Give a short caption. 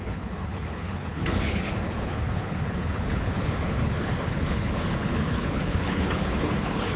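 A 1958 Waggon und Maschinenbau four-wheel diesel railbus running past close by.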